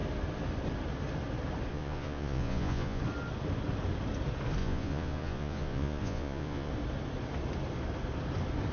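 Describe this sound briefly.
Steady engine and road noise of a car driving in city traffic, heard from inside the cabin.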